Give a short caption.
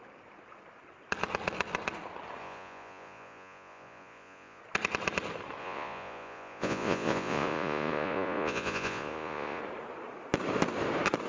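Celtic Fireworks X-TREME 165-shot firework cake firing from its 20, 25 and 30 mm tubes.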